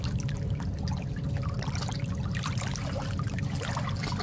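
Water trickling steadily: a low, even rumble with many small irregular ticks and splashes over it.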